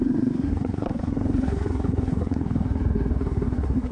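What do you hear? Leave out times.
Yamaha MT-03 motorcycle running under way, mostly exhaust note with little wind noise.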